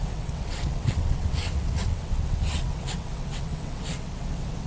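Short scratchy strokes across a painting canvas, one or two a second, as paint is pulled and wiped on the surface.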